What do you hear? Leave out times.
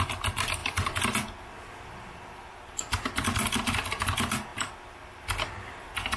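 Typing in bursts on an Azio Retro Classic (RCK) mechanical keyboard with round typewriter-style keycaps: very clicky and clacky keystrokes.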